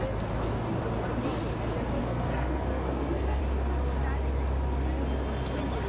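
City bus engine running close by, a steady low rumble that grows stronger about a second in, over street noise and people talking.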